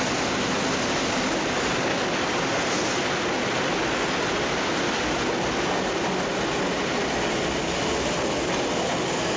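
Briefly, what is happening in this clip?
Double-deck electric suburban train running past the platform as it pulls away, a steady noise of wheels on rails.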